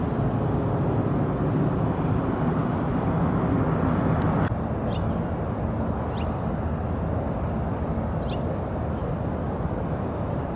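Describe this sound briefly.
Steady low outdoor rumble, like distant traffic.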